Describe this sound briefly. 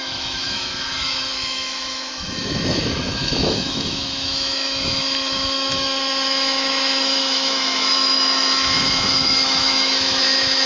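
Homemade helicopter's motor and rotor running with a steady, even-pitched whine.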